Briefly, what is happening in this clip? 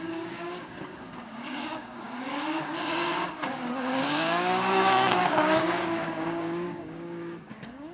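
Drift car engine revving hard, its pitch rising and falling, with tyres screeching as they spin up smoke. It comes in three louder swells.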